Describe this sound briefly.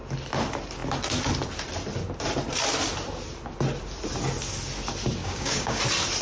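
Irregular knocks, scrapes and rustles of a large cardboard box being handled, over a steady low hum.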